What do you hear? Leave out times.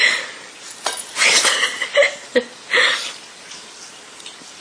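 A cat biting and tearing at a slice of pizza on a plate: several short bursts of chewing and scraping noise, with a couple of sharp knocks against the plate.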